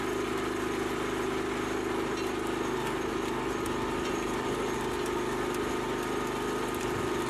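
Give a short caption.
Small petrol engine running steadily at working speed, turning a homemade auger branch shredder through a reduction gearbox. Irregular sharp cracks and clicks sound over it as branches about 20 mm thick are pulled in by the auger and chopped.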